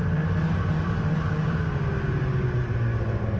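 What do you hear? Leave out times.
The 2000 Ski-Doo Summit 800 snowmobile's two-stroke twin engine running under way.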